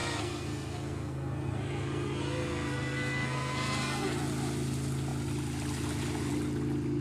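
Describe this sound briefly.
Joysway Invincible Razor RC speedboat running on six cells: its electric motor whines at a high pitch that drops and climbs with the throttle.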